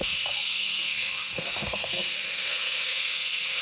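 Steady high-pitched chorus of insects, with a few light clicks and taps near the start and again about two seconds in.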